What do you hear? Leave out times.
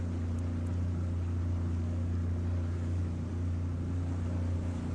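An Evinrude E-TEC 90 hp outboard motor running steadily under way.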